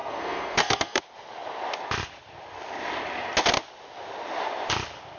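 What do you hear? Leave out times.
Aerial fireworks going off one after another.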